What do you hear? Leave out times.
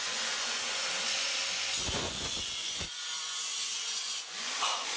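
Angle grinder with a cutting disc slicing through metal drywall studs: a steady motor whine under the hiss of the disc biting the metal.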